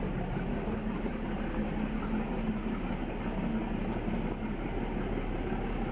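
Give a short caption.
Nilgiri Mountain Railway passenger train running, heard from its coach.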